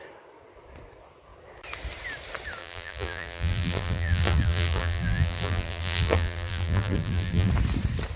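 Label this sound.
footsteps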